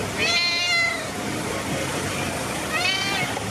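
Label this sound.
cat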